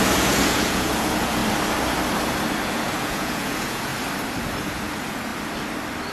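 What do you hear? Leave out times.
A motor vehicle passing by.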